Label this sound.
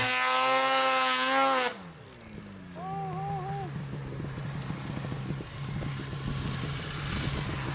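snowmobile engine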